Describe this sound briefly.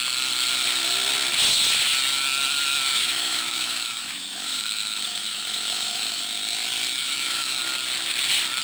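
Dirt bike engines running on a trail ride, the revs rising and falling continually, over a steady hiss.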